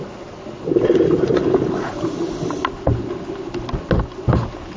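Scuba diver's exhaled breath bubbling out of the regulator, heard underwater as a rushing, rumbling burst about half a second in that lasts about two seconds, followed by several short sharp clicks.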